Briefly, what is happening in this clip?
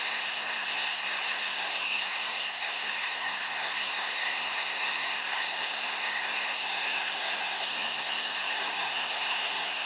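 Homemade turbocharger jet engine running steadily: a loud, even rushing roar with a steady high whine over it.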